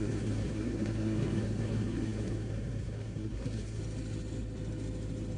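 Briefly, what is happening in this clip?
Engine and road noise of a moving vehicle heard from inside its cabin.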